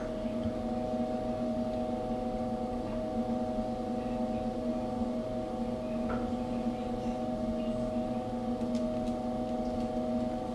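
GQF 1502 cabinet incubator running: a steady electric hum from its circulating fan motor, with several constant tones and no change throughout.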